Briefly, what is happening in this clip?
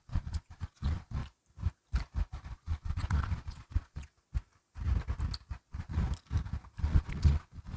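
Close-up crunching and chewing of crisp biscuit sticks.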